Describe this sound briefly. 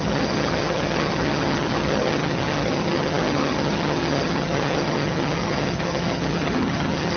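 Loud, steady jet-engine noise with a constant faint whine, mixed with wind buffeting the microphone.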